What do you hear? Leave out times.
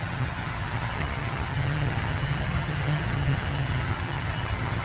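Diesel engine of a three-axle MAN tipper truck running at low speed.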